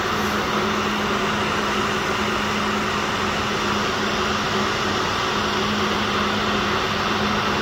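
Glass-top electric cooktop running at its 180-degree setting: its cooling fan gives a steady rushing noise with a low steady hum underneath, as it heats a carbon steel pan.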